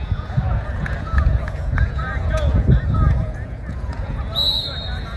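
Several voices call out across an open football field during a drill, with a low thump about two and a half seconds in. Near the end a coach's whistle gives one short, shrill blast.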